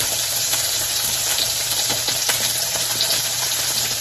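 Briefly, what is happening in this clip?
Pork belly and other meat sizzling steadily on a tabletop electric griddle.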